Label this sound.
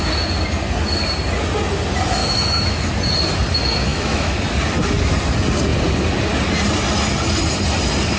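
freight train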